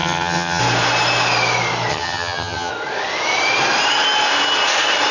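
Winterhalter PT-M warewasher running: a motor whine that falls in pitch and then rises again, over a low hum that cuts out about one and a half seconds in. A single sharp click comes near the end.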